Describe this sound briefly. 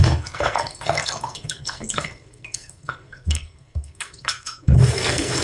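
A raw buffalo tongue being scraped with a knife and rubbed by hand in a plastic bowl of water in a stainless steel sink, with wet scraping, splashing and clicks in irregular bursts.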